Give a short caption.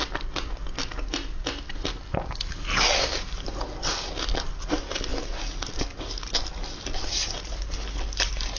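Biting and chewing a thin sheet of frozen passion fruit ice: a dense, irregular run of crisp crunches and crackles as the ice snaps and breaks between the teeth.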